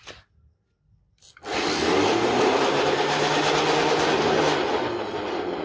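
Molten brass being poured into a hot plaster investment mold: a loud, steady rushing and crackling noise that starts suddenly about one and a half seconds in and eases slightly near the end, with a faint low hum underneath. A few light clicks come before it.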